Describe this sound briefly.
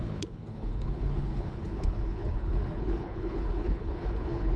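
Road traffic and cars going by, heard from a moving bicycle, with steady road noise and a few sharp clicks.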